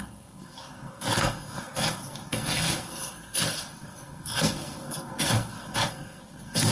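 A metal spoon scraping and knocking in a plastic bowl of breadcrumbs while a chicken wing is coated, about eight short, irregular strokes.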